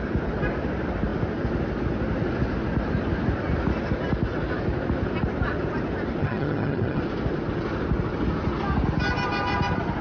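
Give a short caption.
Busy city street ambience: steady traffic noise and passers-by talking.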